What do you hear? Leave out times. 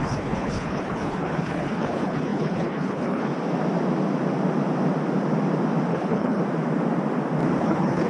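Ocean surf breaking on a sand beach, a steady rushing noise without a break.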